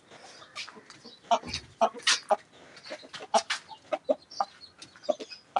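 Chickens clucking: a scatter of short, sharp clucks at irregular intervals.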